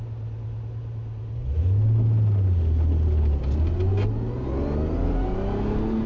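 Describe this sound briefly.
1965 Jaguar E-Type's straight-six through a new straight-through Bell sport muffler, heard from inside the cabin. It idles steadily.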